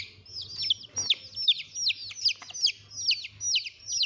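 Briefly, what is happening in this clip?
Domestic chicken chicks peeping without pause.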